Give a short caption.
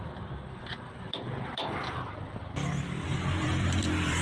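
Light metal clicks and scrapes of a screwdriver tip working at the lock ring on the sun-gear shaft of a dump truck's planetary hub.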